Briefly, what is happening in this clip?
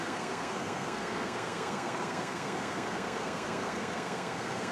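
Steady rushing of a small waterfall pouring over a rock ledge into a shallow, rocky stream.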